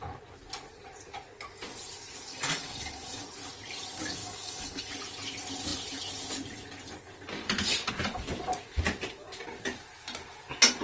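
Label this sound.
water tap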